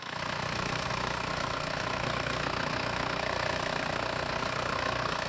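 VW ALH 1.9 TDI four-cylinder diesel idling steadily, with the sound cutting out briefly just after the start.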